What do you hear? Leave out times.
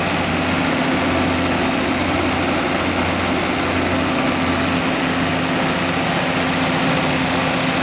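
The Perkins diesel engine of a Caterpillar Olympian D125P1 125 kW generator set running steadily at its governed 1800 rpm, a constant drone with an even high hiss over it.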